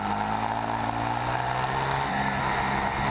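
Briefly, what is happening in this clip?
Swissauto 250 two-stroke twin kart engine at racing speed, heard onboard.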